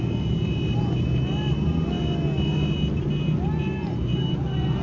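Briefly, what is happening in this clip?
Many motorcycle engines running together close by, with some revving, and voices shouting over them. A high steady tone sounds on and off.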